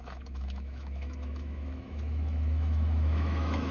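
Low rumble of a passing road vehicle, growing louder about two seconds in and fading just after, heard from inside a parked car.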